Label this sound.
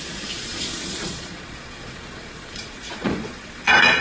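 sink tap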